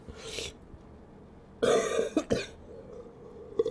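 A man coughing hard about two seconds in, a short burst followed by a second cough, after a brief vocal sound and a breath at the start: a reaction to the burn of a spoonful of hot sauce.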